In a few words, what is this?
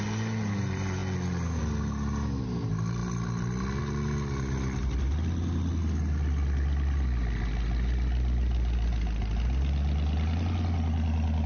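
vehicle engine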